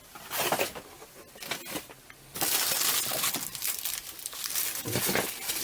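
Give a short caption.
Cardboard shipping box and its packing being handled and opened: irregular rustling, scraping and crinkling with scattered sharp knocks and taps.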